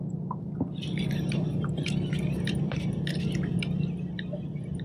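Fishing reel being worked on a kayak rod, giving light, irregular clicking and ticking over a steady low hum.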